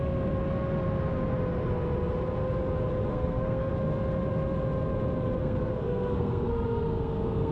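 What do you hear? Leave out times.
Seven-inch AOS Falcon 7 FPV quadcopter's T-Motor F90 motors and propellers whining steadily in flight.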